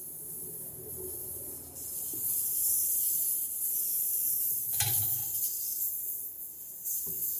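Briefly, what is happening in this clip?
Detergent-soaked sponge squeezed and rubbed over a freezer's copper refrigerant tubing in a soap-bubble leak test: wet squishing and a steady fizzing hiss of foam, with a few sharp clicks.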